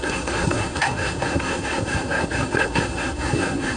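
Spring hose clamp squeezed in hose clamp pliers and slid along a rubber upper radiator hose: faint rubbing and scraping of metal on rubber, with one brief rising squeak about a second in.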